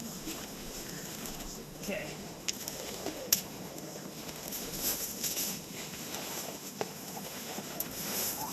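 Small lake waves lapping faintly on a pebble shore, with distant voices now and then and a few sharp clicks, the sharpest about three and a half seconds in.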